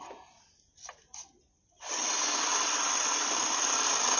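A few faint clicks and handling sounds, then from about two seconds in a cordless drill runs steadily, its bit working into a broken steel bolt stuck in the engine's bracket mounting hole.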